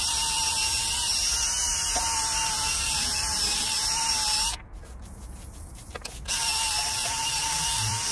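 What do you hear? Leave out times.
Small electric power tool running steadily with a high whine and hiss.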